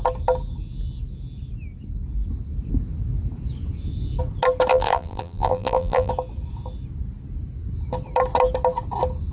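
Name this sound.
bell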